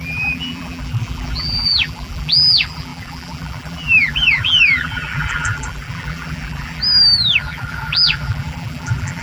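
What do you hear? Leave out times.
Shepherd's whistle giving a series of sheepdog commands.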